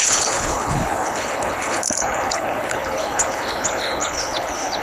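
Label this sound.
water splashing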